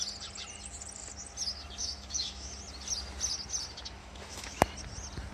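Small birds chirping and twittering over and over, high and quick, over a steady low rumble. A single sharp click about four and a half seconds in.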